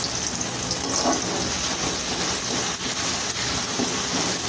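Sliced onions sizzling steadily in hot oil in a kadai over a high flame.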